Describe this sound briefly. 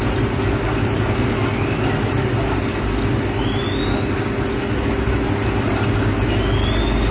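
Aquarium filter running, with water trickling and splashing steadily.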